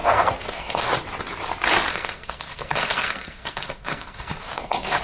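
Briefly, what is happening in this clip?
Plastic packaging bag crinkling and rustling in fits and starts as a small white cardboard box and its contents are unpacked by hand.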